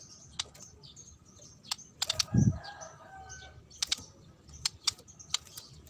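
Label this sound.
bird wings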